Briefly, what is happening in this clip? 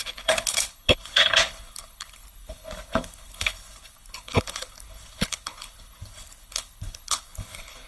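A deck of Kipper fortune-telling cards being shuffled by hand in several spells of rapid flicking clicks, with a few single sharp taps as cards are set down on a table.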